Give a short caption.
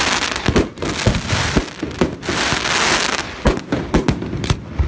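Fireworks display: a rapid, irregular run of shell bursts and bangs, with crackling throughout and several stretches of dense hissing crackle.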